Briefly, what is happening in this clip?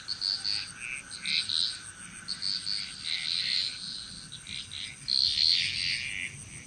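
Chorus of frogs calling: many short, rapidly pulsed calls coming in irregular, overlapping bursts.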